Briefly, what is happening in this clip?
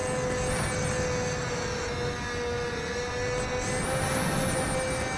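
HobbyZone Firebird Delta Ray RC plane's electric motor and propeller running in flight, a steady whine at a near-constant pitch with a few small dips, heard from a camera on board.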